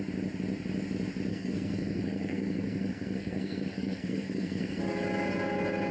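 Locomotive air horn sounding from a distance about five seconds in, a steady chord of several notes, over a steady low engine rumble.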